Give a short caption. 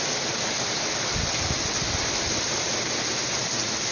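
Steady rain of a summer rainstorm, a constant hiss.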